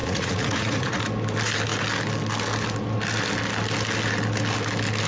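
Small plastic bags of diamond-painting drills being handled and packed back into their container: a continuous crinkling of plastic with many small rapid clicks.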